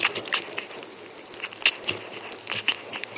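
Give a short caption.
Underwater ambience recorded during a spearfishing dive: a rough, steady water noise with a low hum and many scattered sharp clicks.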